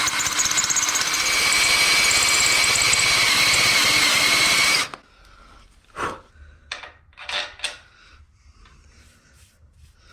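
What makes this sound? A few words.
cordless drill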